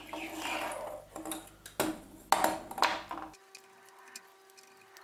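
Hands handling the wiring and plastic fittings of a bulb-and-switch board, giving sharp clicks and clatter with some rustling. About three and a half seconds in this gives way to a faint steady hum with small ticks.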